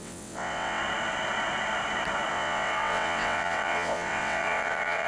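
Kato N-scale E233 series model train running on track: a whirring motor and wheels hum that cuts in about half a second in and grows louder as the train draws near and passes, with a few faint clicks and a thin high whine above it.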